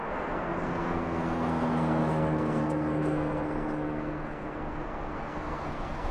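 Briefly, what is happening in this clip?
F-35B's jet engine and shaft-driven lift fan roaring in a hover and vertical landing.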